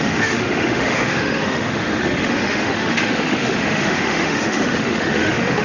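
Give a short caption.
A CSX double-stack intermodal container train's well cars rolling past, their wheels running on the rails in a steady, unbroken rumble.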